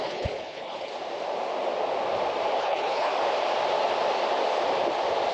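Steady rushing of storm surf breaking on a pebble beach, swelling a little about one and a half seconds in.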